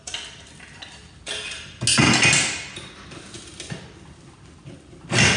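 Hand screwdriver working a screw out of a part of an old Kirby vacuum cleaner: light metallic ticks and clicks, with two louder clatters, about two seconds in and near the end.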